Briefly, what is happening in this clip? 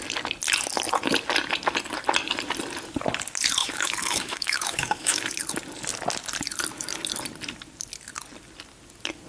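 A person chewing chili cheese fries with melted cheese and sour cream: repeated soft crunches and mouth sounds of eating.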